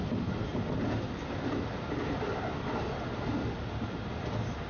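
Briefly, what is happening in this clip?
Riding inside a moving electric train: a steady running rumble and hiss of wheels on rail, with now and then a sharp click as the wheels pass over rail joints.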